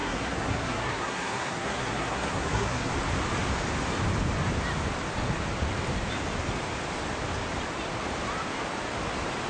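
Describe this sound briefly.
Mediterranean surf breaking and washing up a sandy beach in a steady wash of noise.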